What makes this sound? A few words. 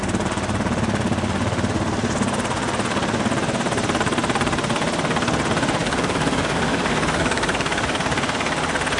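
helicopter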